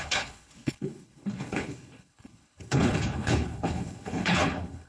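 Handling noise from emptying a refrigerator: plastic shelves, drawers and food containers knocked, slid and set down in irregular bursts, busiest and loudest from about three seconds in.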